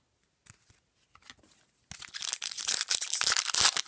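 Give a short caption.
Foil wrapper of a hockey card pack being torn open and crinkled.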